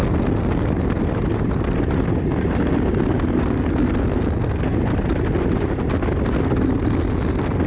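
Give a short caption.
Motorcycle riding at road speed: a steady rush of wind buffeting the microphone, with the engine's low running underneath.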